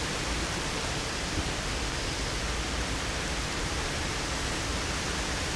Domaine du Buttet, Le Bourget-du-Lac, France - Sous l'averse
A l'abri sous les feuillages, grosse averse, quelques coups de tonnerre.
France métropolitaine, France, 20 May